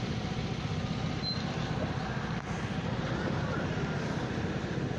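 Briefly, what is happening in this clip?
Steady street-traffic noise from motor scooters and cars, with a heavy low rumble throughout.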